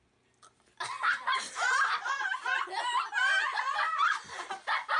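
Girls laughing, with several voices overlapping; the laughter starts suddenly about a second in after a near-quiet pause.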